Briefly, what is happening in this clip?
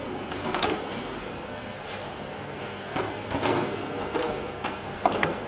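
Irregular knocks and sliding scrapes of a plastic side cover being handled and fitted onto a conveyor-belt needle detector, over a steady low background noise.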